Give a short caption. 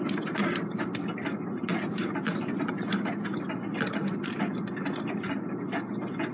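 Irregular small metallic clicks and taps from the brass clock-movement plate and wheel arbors being handled and nudged as their pivots are worked into the plate holes.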